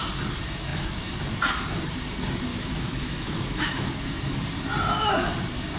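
A woman straining under effort as her arms tire holding dumbbells out at shoulder level: two sharp breaths about two seconds apart, then a short high-pitched strained cry about five seconds in.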